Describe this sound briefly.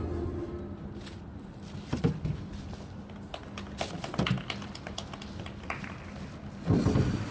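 Sparse, scattered handclaps and knocks in an ice rink.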